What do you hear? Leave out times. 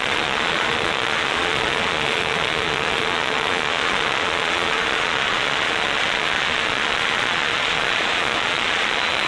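HSD Viper 75 mm electric ducted fan jet in flight, heard from on board: a loud, even rushing hiss of fan and airflow.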